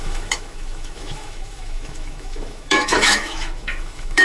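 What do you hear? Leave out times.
A metal spoon stirring chicken, tomatoes and yogurt in a stainless steel pot, in a run of short scrapes and clinks against the pot.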